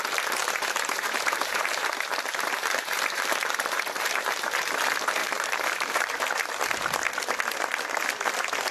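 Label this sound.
applause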